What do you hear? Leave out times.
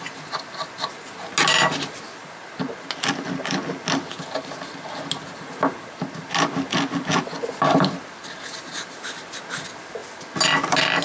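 A small round needle file rasping in quick back-and-forth strokes inside a freshly drilled 4 mm hole, deburring it. The filing comes in two long runs.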